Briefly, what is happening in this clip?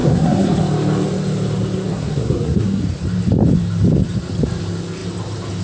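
Water pouring from a hose into a fish pond, splashing steadily, with a low steady hum underneath.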